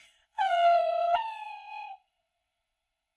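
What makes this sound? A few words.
woman's voice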